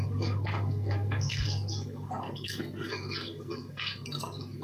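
Someone chewing a bite of crispy breaded chicken strip: faint, irregular crunching, over a steady low hum.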